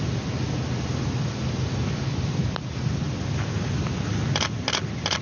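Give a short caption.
Steady outdoor wind noise with a faint murmur of spectators.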